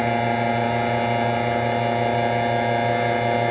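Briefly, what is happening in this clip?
Hydraulic press's pump motor running with a steady, many-toned hum as the punch deep-draws a silver disc through the die.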